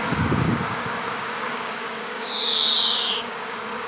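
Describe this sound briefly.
A swarm of honeybees in flight, a steady dense buzzing hum.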